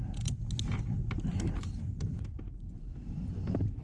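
Short metallic clicks and knocks of fishing pliers and a fish-lip gripper while unhooking a tautog on a kayak deck, over a steady low rumble. The clicks come thickest in the first second and a half and again near the end.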